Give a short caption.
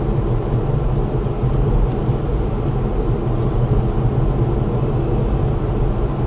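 Road and tyre noise of a Tesla electric car heard inside the cabin, cruising steadily.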